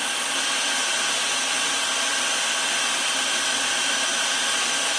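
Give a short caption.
Revent 724 G DG U double rack gas oven running at temperature: a steady blowing whir from its fans and burner.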